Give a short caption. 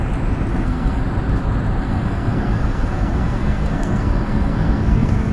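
Steady road and engine noise inside a car cabin while driving at motorway speed, mostly low rumble and tyre roar.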